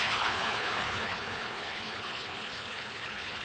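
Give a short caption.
Cars passing on a wet, slushy street.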